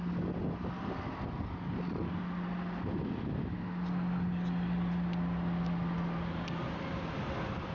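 Steady rumble and road noise inside a moving vehicle, with a low steady hum that stops near the end.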